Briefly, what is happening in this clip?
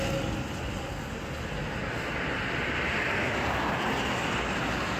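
A Class 66 diesel locomotive with its two-stroke V12 EMD engine, running light and approaching. Its engine rumble swells and fades several times.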